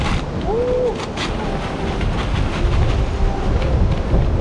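Charcoal clattering as it is poured from a paper sack into a steel mangal grill, over a heavy rumble of wind on the microphone. A brief rising-and-falling call sounds about a second in.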